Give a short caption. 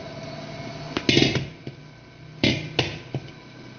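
Maida dough kneaded by hand in a stainless-steel bowl.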